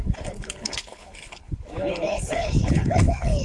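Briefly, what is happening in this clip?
Several people's voices talking over one another, with no clear words, over a low rumble.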